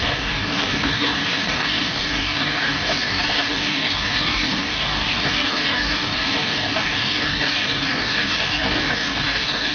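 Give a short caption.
Steady trickling and bubbling of aquarium water running through the tank's filter, with a couple of faint ticks.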